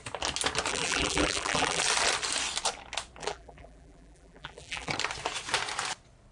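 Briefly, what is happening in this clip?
Clear plastic bag and plastic film wrapping crinkling in irregular bursts as they are handled.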